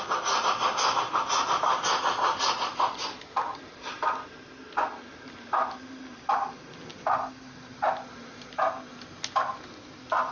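Sound of a Hornby LNER W1 'Hush Hush' model steam locomotive coming from its DCC sound decoder through a small on-board speaker. Its steam exhaust chuffs come fast and close together at first, then from about three and a half seconds they settle into slow, evenly spaced beats about every three-quarters of a second as it runs at low speed. A faint steady hum sits under the beats.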